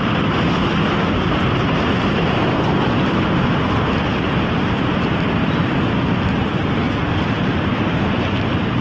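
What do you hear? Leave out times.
Road traffic noise from a busy street, a steady rush of passing cars.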